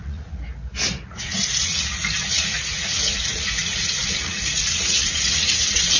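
A sink tap running: a short knock about half a second in, then water runs steadily into the basin.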